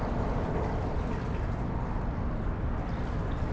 Pont de Jons, under the bridge
Swirl, a duck taking off at 3.
SD-702, Me-64 ORTF.
25 December 2011, ~17:00